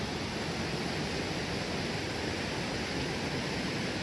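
Spokane River rapids: fast white water rushing steadily.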